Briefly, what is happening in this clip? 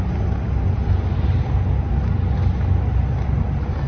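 Steady outdoor street ambience: a constant low rumble with a light hiss over it and no distinct events.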